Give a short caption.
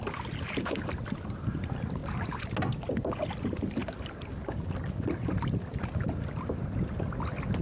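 Kayak paddling through shallow water: irregular paddle splashes, drips and gurgles of water.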